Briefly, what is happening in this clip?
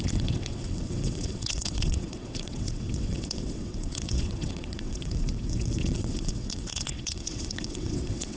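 Glass facial ice globes rubbed and pressed against a furry microphone windscreen close to the mic, giving a continuous irregular crackling of fur with scattered sharp clicks.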